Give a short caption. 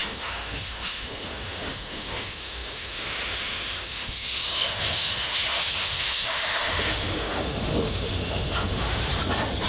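Compressed-air blow gun hissing as air is blown around a wet, bare engine bay to chase out hidden water, the hiss swelling and easing as the nozzle is moved.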